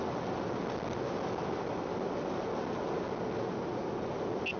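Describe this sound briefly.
Steady road and tyre noise inside a car cabin at motorway speed.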